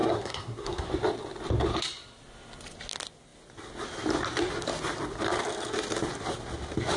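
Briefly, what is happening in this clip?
Cardboard shipping box being cut and torn open with a box cutter: irregular scraping, tearing and crackling of cardboard and packing tape, with sharp knocks as the box is handled.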